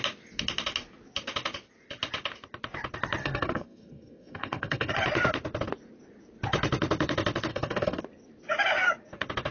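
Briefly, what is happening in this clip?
Steel carving chisels and small gouges cutting into a wooden relief panel by hand: a run of short scraping, clicking cuts, some longer strokes among them. Several short, wavering pitched calls sound in the background.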